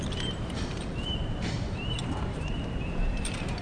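A small bird chirping a short, high, upward-slurred note about five times in a row, with light clicks of rope-access hardware being handled.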